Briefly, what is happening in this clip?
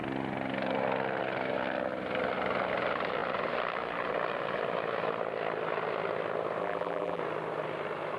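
Mil Mi-24P attack helicopter flying past.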